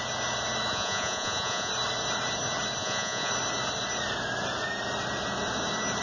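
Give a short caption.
Pressure washers spraying water onto window air-conditioner coils.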